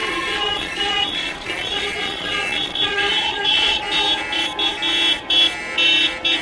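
Car horns honking over and over in short repeated blasts, the celebratory honking of a decorated wedding vehicle.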